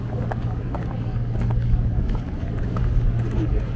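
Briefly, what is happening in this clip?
Seaside promenade ambience: indistinct voices of passers-by over a steady low hum, with scattered light taps.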